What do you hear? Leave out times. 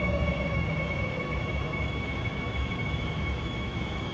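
Seoul Line 9 electric subway train (new Hyundai Rotem stock) braking to a stop at a station platform, heard through the platform screen doors.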